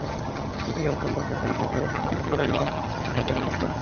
Poznan, Nad Rozanym Potokiem - dog training
a girl training her dog on an obstacle course. the area is located among garages so her enthusiastic shouts get reverberated of nearby walls. (roland r-07)